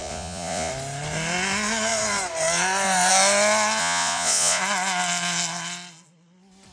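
Off-road race buggy engine revving hard under acceleration. Its pitch climbs steadily, dips briefly about two and a half seconds in, then holds a high note before falling away quickly near the end, with a hiss of tyres spraying dirt over the loudest part.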